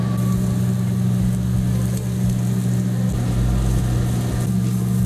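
Steady, loud mechanical drone of running commercial kitchen equipment, a low hum with noise over it. A high hiss comes in just after the start and stops about a second before the end.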